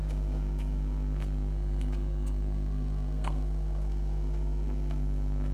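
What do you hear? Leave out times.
Steady electrical mains hum, the loudest sound, with scattered small clicks and smacks of fried rice being mixed by hand on a plate and chewed.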